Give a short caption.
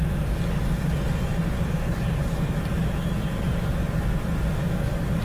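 Low, steady rumble of a CRANDIC freight train's diesel locomotive at a grade crossing, heard from inside a car.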